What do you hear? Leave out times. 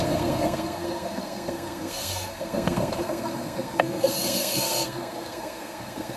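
Scuba diver breathing through a demand regulator underwater.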